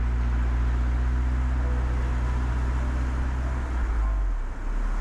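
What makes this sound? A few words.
traffic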